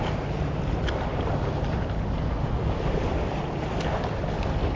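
A steady low rumble of wind on the microphone and sea at the breakwater, with a few faint crinkles and ticks from the plastic lure packaging being handled.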